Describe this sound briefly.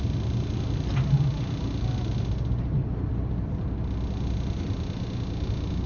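Steady low engine rumble of a small boat under way.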